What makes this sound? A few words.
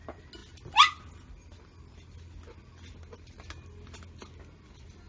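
dog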